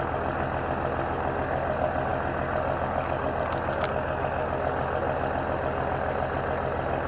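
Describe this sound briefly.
6820 tractor engine running loudly.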